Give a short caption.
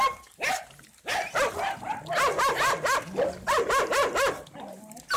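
Many dogs barking and yelping in quick, overlapping bursts while they jostle at shared food bowls.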